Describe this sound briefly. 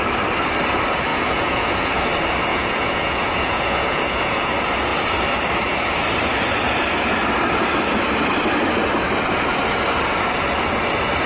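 Long intermodal container freight train passing at speed.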